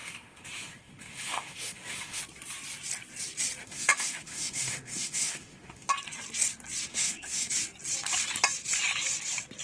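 Hands rubbing and turning small whole puti fish coated in turmeric and salt in a steel bowl: a run of wet rubbing strokes with a few sharp clicks.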